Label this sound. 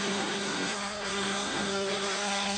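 surgical drill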